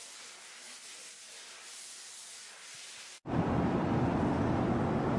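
A steady hiss, then after an abrupt cut a louder steady rumble of a vehicle driving at highway speed, heard from inside the cabin.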